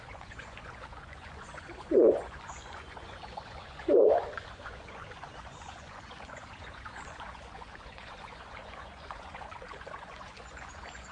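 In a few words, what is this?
moose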